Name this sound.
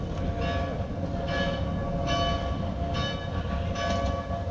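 bell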